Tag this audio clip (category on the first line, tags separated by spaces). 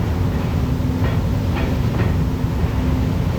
Soundscapes > Indoors
field-recording noise